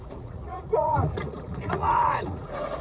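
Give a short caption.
Short shouts and exclamations from several people over a steady, low wash of noise, most likely water sloshing.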